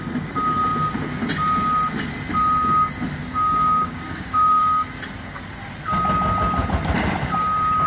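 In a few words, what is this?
backup alarm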